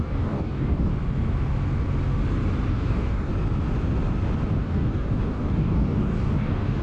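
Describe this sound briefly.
Motorcycle engine running at road speed under heavy wind rush on the microphone.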